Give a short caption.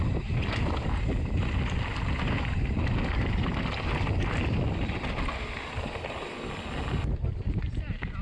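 Mountain bike descending rocky, gravelly singletrack.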